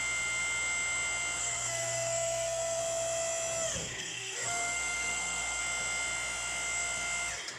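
Hydraulic pump of a tractor splitting stand running with a steady whine under load as the split tractor halves are drawn back together. Its pitch sags briefly about three and a half seconds in, then recovers, and it cuts off just before the end.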